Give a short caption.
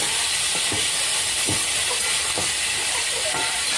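Pointed gourd frying in oil in an aluminium wok, a metal spatula stirring and scraping against the pan.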